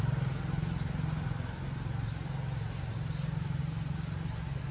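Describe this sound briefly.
Outdoor ambience: a steady low hum throughout.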